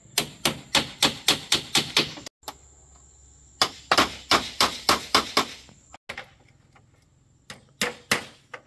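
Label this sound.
hammer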